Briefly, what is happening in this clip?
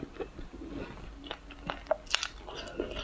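Close-miked chewing and biting into food: irregular wet crunching and mouth clicks.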